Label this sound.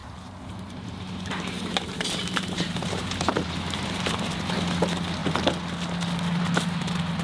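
engine and bison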